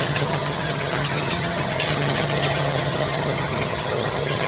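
Steady low mechanical rumble with a faint hum over it, and a brief clink near the end.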